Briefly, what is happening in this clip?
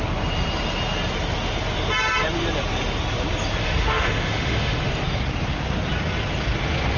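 Busy road traffic heard from inside a moving vehicle: a steady engine and road rumble, with vehicle horns honking several times, some of them short toots.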